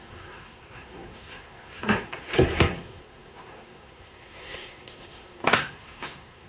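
Short knocks and clicks of small objects being handled by hand, a cluster of three about one and a half to two and a half seconds in and the sharpest single click about five and a half seconds in.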